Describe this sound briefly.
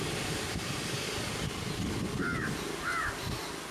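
A bird calls three short times.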